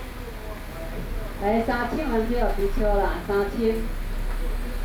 康定路, Taipei City, Taiwan - Flea Market
31 October 2012, 19:41